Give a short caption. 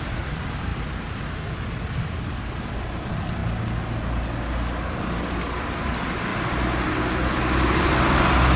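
A motor vehicle passing by.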